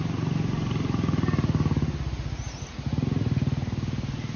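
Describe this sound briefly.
A motor vehicle's engine running as it passes on the road.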